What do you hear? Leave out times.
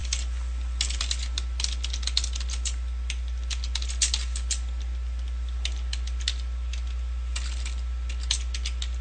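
Typing on a computer keyboard.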